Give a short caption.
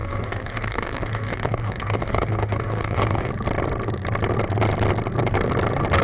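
Rally car engine running hard, heard from inside the cabin, its note climbing and dropping a few times with the throttle and gear changes. Gravel and stones clatter against the underbody throughout, with tyre and road noise.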